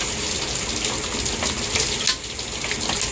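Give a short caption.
Heavy rain pouring down in a thunderstorm.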